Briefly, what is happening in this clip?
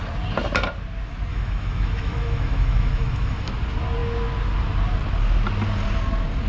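Hands handling and twisting an LED headlight bulb into a motorcycle's headlight holder.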